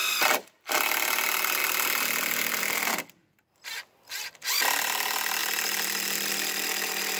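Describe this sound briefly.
Ridgid cordless drill driving screws into a new deck board. First comes a short, quieter spin.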